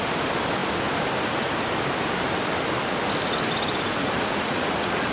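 Steady, even outdoor hiss, with a couple of faint high chirps about two and a half and three and a half seconds in.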